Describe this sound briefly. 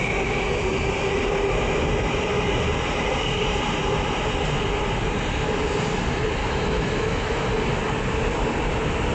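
Bombardier Movia C951 metro train running through a tunnel, heard from inside the car.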